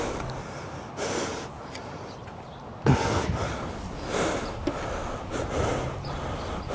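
Hard, winded breathing from spent wrestlers, a breath every second or two, the sharpest about three seconds in.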